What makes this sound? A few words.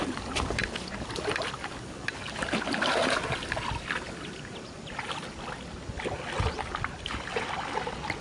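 wading water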